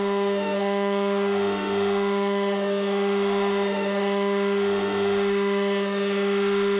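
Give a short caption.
CNC router spindle running with a steady, many-toned whine while a small end mill cuts a groove in aluminium plate, a rougher cutting noise under the whine.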